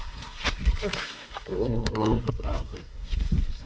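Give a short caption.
Handling noise as a carp is shifted on a wet unhooking mat.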